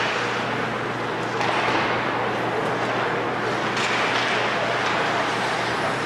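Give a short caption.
Ice hockey rink ambience: a steady wash of noise that swells up several times, over a constant low hum.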